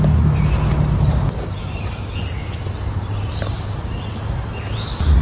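Small birds chirping on and off over a steady low outdoor rumble, which drops away after about a second and a half and comes back louder near the end. Faint scuffs of rubber slip-on shoes on stone steps and paving.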